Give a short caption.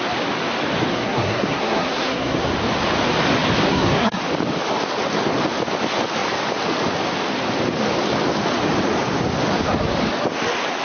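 Sea waves washing and breaking around the rocks along the shore, a steady rushing surf, with wind noise on the microphone.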